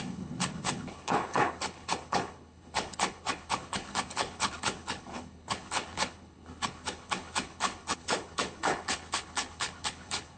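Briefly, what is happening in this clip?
Chef's knife chopping green chili peppers and green onion on a wooden cutting board.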